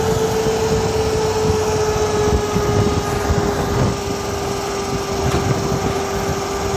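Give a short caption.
A vehicle driving along a paved road.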